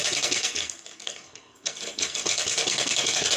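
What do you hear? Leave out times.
Black straight-stitch sewing machine running a seam in rapid, even stitches.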